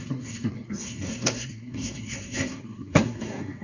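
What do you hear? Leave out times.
Silicone spatula scraping and tapping around the rim of a nonstick frying pan, working under freshly set kunafa dough strands to loosen them.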